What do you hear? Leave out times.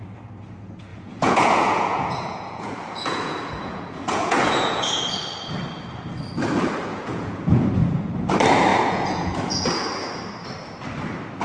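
Squash rally.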